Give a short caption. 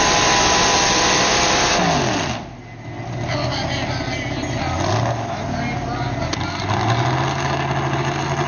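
Single-engine modified pulling tractor under full power hauling a weight-transfer sled.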